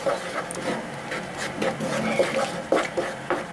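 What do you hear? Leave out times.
Wooden spatula stirring milk powder into hot milk and ghee in a wok.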